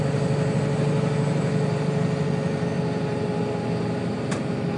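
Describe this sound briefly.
Diesel engine and road noise of a loaded coal truck heard from inside the cab while it drives, running steadily.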